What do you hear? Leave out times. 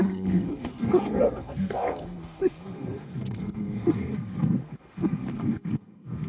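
Lions making low, drawn-out calls at close quarters, one after another.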